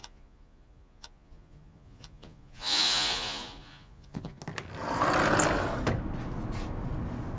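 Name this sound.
clock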